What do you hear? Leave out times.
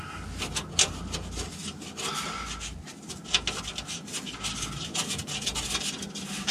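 Old plastic blower-fan shrouds of an Onan 10 kW Quiet Diesel generator being worked by hand into the sheet-metal fan housing: scattered scrapes, rubs and small clicks of plastic on metal.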